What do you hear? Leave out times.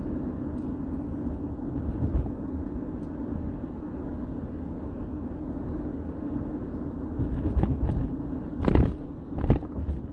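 A vehicle driving at road speed: a steady low engine and road drone.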